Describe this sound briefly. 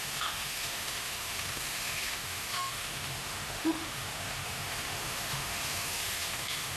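Napa cabbage stalks sizzling in very hot oil in a wok, with a metal ladle scraping and clinking against the pan now and then as they are stir-fried. It is a steady frying hiss with scattered light knocks.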